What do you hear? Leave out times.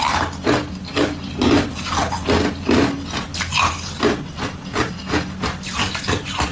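Blue-dyed ice being bitten and chewed close to the microphone: dense, repeated sharp crunches and cracks in clusters, with short squeaky glides as the ice grinds between the teeth.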